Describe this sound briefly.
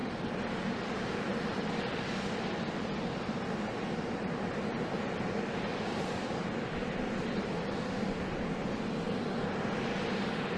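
USAF CV-22 Osprey tiltrotor running steadily, an even turbine noise that holds level throughout.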